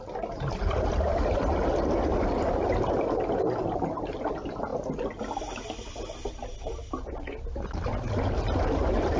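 Water rushing and bubbling in a continuous wash. It swells about half a second in, thins through the middle and builds again near the end.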